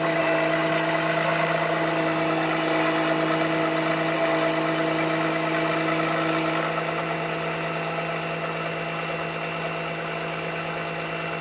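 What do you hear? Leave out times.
Small suction pump running steadily with a constant hum, trying to draw engine oil up the dipstick tube. It is not pulling a good vacuum, because the pipes have small holes chewed in them.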